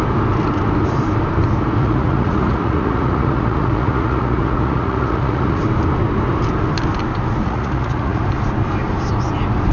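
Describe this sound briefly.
Steady road and engine rumble inside a moving car's cabin.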